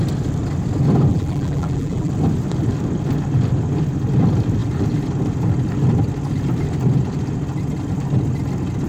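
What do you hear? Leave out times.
Single-engine piston aircraft's engine and propeller running steadily at low taxi power, heard from inside the cockpit as the plane rolls along a grass airstrip.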